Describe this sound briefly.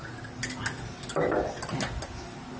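Kitchen clatter: dishes and utensils clinking and knocking in scattered clicks as someone works at a counter.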